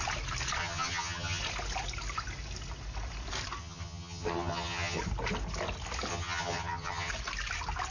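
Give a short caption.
Tap water pouring into a bowl of raw spider octopus while a hand rubs and squishes the salted octopus to wash it, with wet splashing and squelching.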